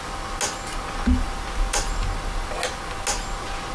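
Power Wizard PW18000 electric fence charger pulsing: a sharp click about every 1.3 seconds, each click one high-voltage pulse. A soft thump comes about a second in.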